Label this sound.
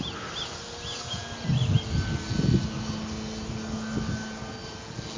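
RC airplane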